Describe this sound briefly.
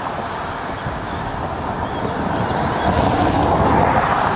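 Steady outdoor background rumble and hiss.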